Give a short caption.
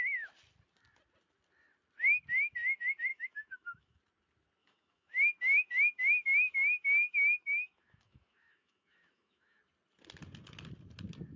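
Whistling in short rising notes.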